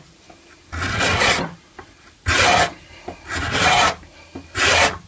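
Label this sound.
card scraper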